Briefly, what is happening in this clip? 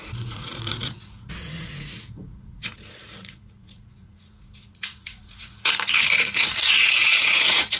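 Sharp clicks as the plastic tool case and hobby knife are handled.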